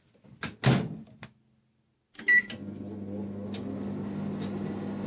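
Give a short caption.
Samsung MG23F302TAK microwave oven: a few clicks and knocks as the door is closed, a short button beep.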